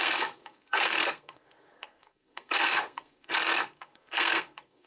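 Milwaukee M18 Fuel Surge hydraulic impact driver boring a 3/4-inch self-feeding auger bit into pressure-treated wood. It runs in short bursts of about half a second, six times, stopping between each. The tool is struggling: it lacks the power to get through the hole.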